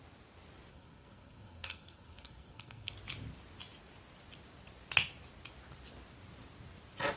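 Plastic Lego bricks clicking and snapping together as pieces are fitted and pressed on by hand: three sharp clicks, about one and a half, four and a half and six and a half seconds in, the middle one loudest, with softer ticks and taps between.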